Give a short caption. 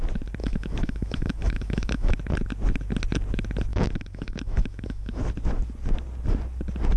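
A running cat's paws crunching and scratching on loose gravel, picked up at close range by a GoPro strapped to the cat.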